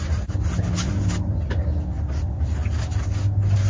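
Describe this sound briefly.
A paintbrush scrubbing over the fiberglass inside of a boat hull in quick scratchy strokes, spreading PVA release agent over fairing compound.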